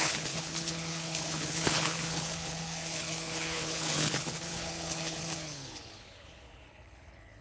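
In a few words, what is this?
string trimmer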